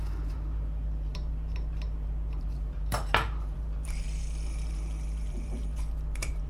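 Small clicks and taps of fly-tying tools being handled at the vise, the loudest a pair of clicks about two and a half seconds in, over a steady low hum.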